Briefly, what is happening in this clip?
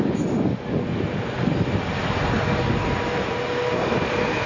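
GB Railfreight Class 66 diesel locomotive's two-stroke engine running as it hauls a train of loaded coal hopper wagons past, growing louder as it comes close.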